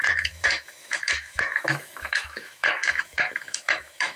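Irregular small metallic clicks and taps of a precision screwdriver working the small screws out of a Kinect 2.0's plastic housing, with parts being handled in between.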